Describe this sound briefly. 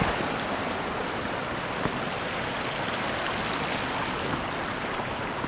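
Rain-swollen, muddy stream rushing over and around rocks below a waterfall: a steady rush of water.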